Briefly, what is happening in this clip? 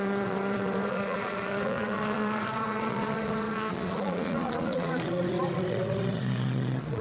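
Several junior-class autocross cars racing on a dirt track. Their engines run hard.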